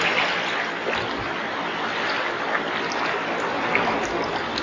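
Gentle small waves lapping in the shallows at a stony shore, with faint trickling and dripping water.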